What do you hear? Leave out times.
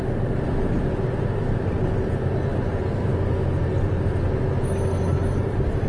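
Wood router in a pantorouter jig running steadily with a constant whine.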